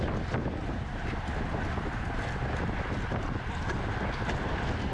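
Heavy wind buffeting a microphone riding on a road bike at race speed, a loud, steady rumble with a few faint ticks in the first half-second.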